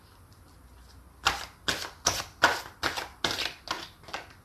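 A tarot deck being shuffled by hand: about eight quick rasping strokes of cards sliding against each other, starting a second in.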